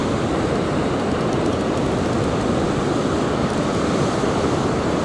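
Small, flat surf washing up the sandy shore around the wader's feet: a steady rushing wash of waves with some wind buffeting the microphone.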